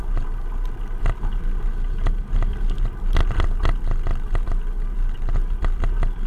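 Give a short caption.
Bicycle-mounted action camera recording through its sealed waterproof case while riding on a paved path: a steady low rumble of vibration with frequent knocks and rattles from bumps in the path. Traffic passes on the road alongside, including a lorry.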